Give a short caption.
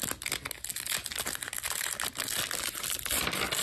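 Foil wrapper of a Panini trading-card pack crinkling and tearing as it is ripped open and the cards are pulled out of it.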